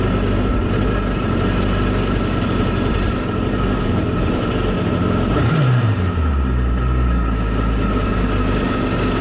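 Kawasaki STX-15F jet ski's four-stroke four-cylinder engine running on its trailer out of the water, just after starting, with one brief rev about halfway through before it settles back to idle.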